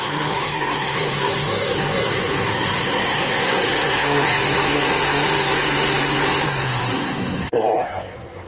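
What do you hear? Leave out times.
Gas engine of a 1970s Ford crew-cab pickup at full throttle pulling a weight-transfer sled.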